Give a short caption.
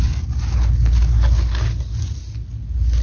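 Dry grass and twigs crackling and rustling in short, irregular snaps as a snake moves through them. Under this runs an uneven low rumble of wind buffeting the microphone.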